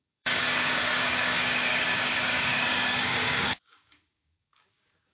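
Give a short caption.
Handheld hair dryer blowing steadily with a low hum.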